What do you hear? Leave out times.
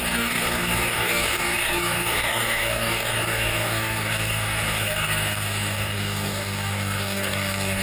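Honda RC51's 999 cc V-twin engine running under way, its pitch climbing and falling with the throttle.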